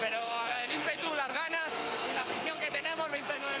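Speech: a man talking, as in a post-match interview.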